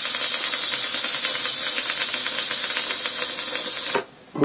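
Steam hissing hard from the pressure-release vent valve of an ASDA GPC201SS-20 electric pressure cooker during a manual quick release at still very high pressure, with a fast, even flutter in the hiss. The hiss cuts out for about half a second some three and a half seconds in, then resumes.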